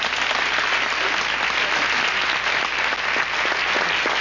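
A crowd of people applauding, with many hands clapping in a dense, steady patter.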